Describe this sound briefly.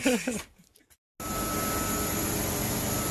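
Brief voices.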